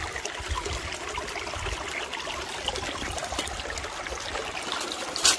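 Shallow burn water running steadily through a sluice box. Near the end, two sharp scrapes of a metal scoop digging into a bucket of gravel.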